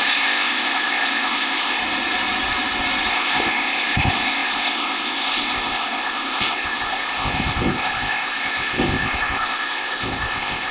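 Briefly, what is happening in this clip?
Steam locomotive running slowly past at close range: a steady hiss of steam with low, irregular buffeting.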